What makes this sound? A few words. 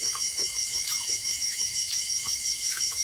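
chewing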